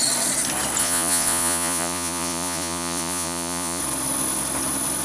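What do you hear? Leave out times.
Chinese mini lathe running under load as a large HSS twist drill bores into a metal bar, a steady motor whine over the cutting noise.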